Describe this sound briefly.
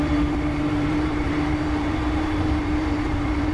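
JR East E531 series electric train running between stations: a steady traction-motor whine that creeps slightly higher in pitch, over the rumble of the wheels on the rails.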